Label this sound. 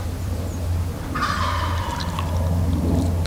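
wild turkey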